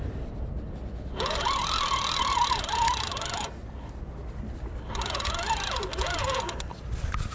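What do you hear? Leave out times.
Daiwa spinning reel being cranked under heavy load in three spells with short pauses between, its gears giving a whine that wavers in pitch with the cranking speed, as a hooked conger eel is wound in.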